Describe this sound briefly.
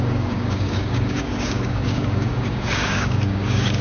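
Pit bull sniffing and snuffling with her nose in the grass, a few short breathy bursts.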